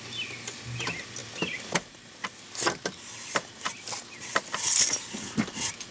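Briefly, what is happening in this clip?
Clutch pedal of a 1998 Saturn SL2 being pressed on its first strokes after a new clutch master and slave cylinder install: an irregular run of sharp clicks and knocks from the pedal and linkage. The first stroke is meant to snap the new slave cylinder's plastic retaining ring.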